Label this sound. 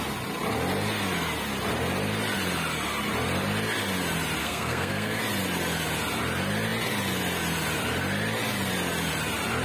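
scooter engine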